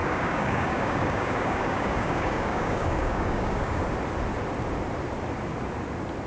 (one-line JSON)
{"title": "Yendegaia Nacional Park, Magallanes y de la Antártica Chilena, Chile - storm log - glacier lake", "date": "2021-02-25 17:14:00", "description": "Rockwell Kent Trail glacier lake and guanaco calls, wind SW 15 km/h, ZOOM F1, XYH-6 cap\nAlmost 100 years ago the artist and explorer Rockwell Kent crossed the Baldivia Chain between Seno Almirantazgo and the Beagle Channel via the Lapataia Valley. His documentation* of the landscape and climate is one of the first descriptions of this passage and serves as an important historic reference.\nThe intention of this research trip under the scientific direction of Alfredo Prieto was to highlight the significance of indigenous traces present in Tierra del Fuego, inter-ethnic traces which are bio-cultural routes of the past (stemming from the exchange of goods and genes). In particular, we explored potential indigenous cultural marks that Rockwell Kent described, traces that would connect the ancestors of the Yagán community with the Kawesqar and Selk’nam in the Almirantazgo Seno area.\n*Rockwell Kent, Voyaging, Southward from the Strait of Magellan, G.P.", "latitude": "-54.62", "longitude": "-69.00", "altitude": "575", "timezone": "America/Punta_Arenas"}